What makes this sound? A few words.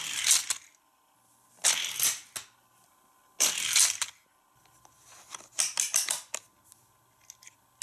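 toy launcher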